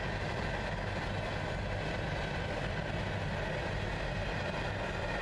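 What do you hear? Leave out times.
Freight train cars, mostly covered hoppers, rolling past on steel wheels: a steady, unbroken rolling rumble of wheels on rail.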